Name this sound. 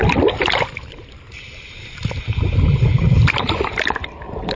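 water splashing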